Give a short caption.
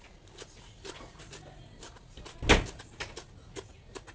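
A large kitchen knife chopping salted mustard greens on a cutting board: irregular knocks of the blade hitting the board.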